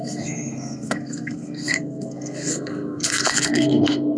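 Close-up clicks, crunches and rustles of hands working a hook and soft plastic swimbait out of a small bass's mouth and handling the fish. There is a brief cluster of louder clicks about three and a half seconds in. A steady low hum runs underneath.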